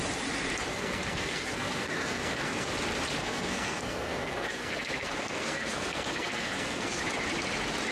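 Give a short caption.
Steady heavy rain falling on foliage and wet pavement, an even hiss of drops.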